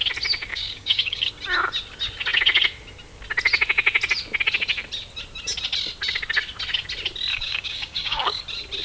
frogs and birds recorded early morning